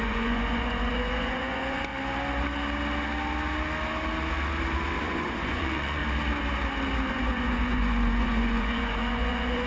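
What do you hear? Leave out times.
Onboard sound of a short-track race car's engine at racing speed.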